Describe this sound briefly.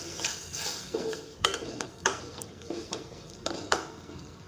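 A steel spoon stirring and scraping a thick onion-and-chilli masala in a stainless steel pan.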